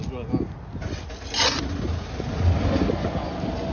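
Phone microphone rubbing and brushing against a hi-vis vest, with a sharp scuff about one and a half seconds in. A low, steady engine hum comes in near the end.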